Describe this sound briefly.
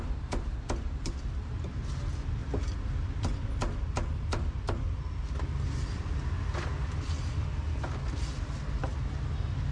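A meat cleaver chopping pork on a board.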